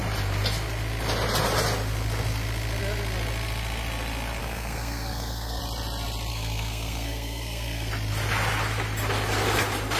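Kobelco excavator's diesel engine running with a steady low drone, with two swells of noisier sound, about one and a half seconds in and again near the end.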